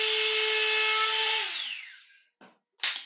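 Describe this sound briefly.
Ryobi S-550 electric sander, converted from 100 V AC to 18 V DC battery power with a rewound armature, sanding a wooden board.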